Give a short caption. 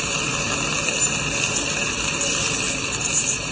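Dental scaling of heavy tartar: the ultrasonic scaler's water spray and the suction tip give a steady high hiss.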